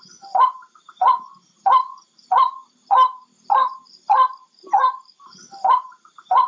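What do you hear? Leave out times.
White-breasted waterhen calling.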